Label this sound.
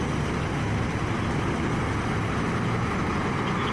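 traffic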